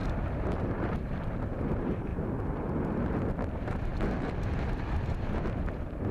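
Steady, loud rush of airflow buffeting the microphone of a keychain camera riding on a Radian powered glider in flight.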